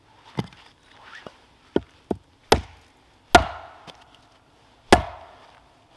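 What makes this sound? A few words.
hatchet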